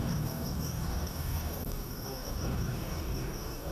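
Crickets chirring steadily in a high, pulsing trill over a low background rumble, with one sharp click near the middle.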